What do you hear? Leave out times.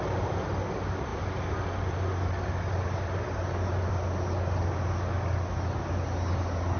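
Distant helicopter, its rotor beating steadily.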